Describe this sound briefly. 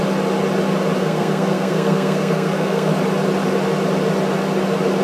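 Steady hum of a bathroom exhaust fan, a low drone with a fainter higher tone above it and an even airy hiss.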